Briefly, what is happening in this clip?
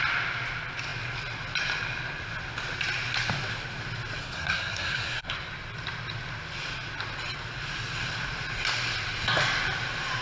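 Pickup ice hockey heard from behind the goal: skate blades scraping on the ice.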